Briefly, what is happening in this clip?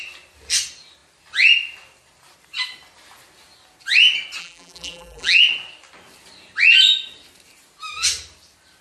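Pet parrot calling over and over.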